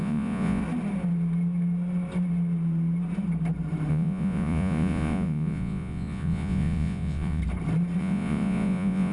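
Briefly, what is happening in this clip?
Rally car engine heard from inside the cabin at racing speed, its pitch rising and falling again and again as the driver works through the gears and corners.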